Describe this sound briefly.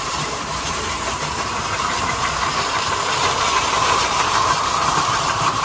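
Clockwork tinplate toy train (Biller-Bahn) running on tinplate track: a steady whirring and rattling from the clockwork motor and wheels, growing a little louder as the train comes close.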